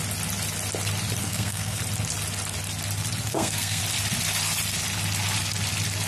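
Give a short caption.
Tofu and minced-chicken nugget patties frying in hot oil in a wok: a steady sizzling hiss. A few short sharp knocks.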